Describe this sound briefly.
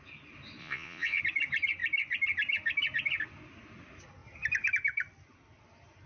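Yellow-vented bulbul (trucukan), a female, giving its breeding-season call.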